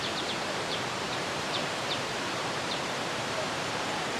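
Steady rush of flowing water, with a bird's short high chirps coming irregularly, more often in the first second or two.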